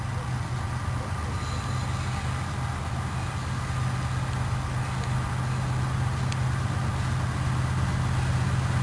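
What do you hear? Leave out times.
An approaching diesel locomotive's engine running, a steady low drone that grows gradually louder as it nears.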